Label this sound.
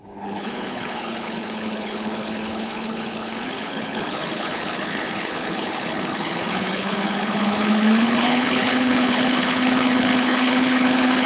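stand mixer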